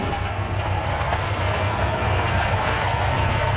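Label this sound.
locomotive horn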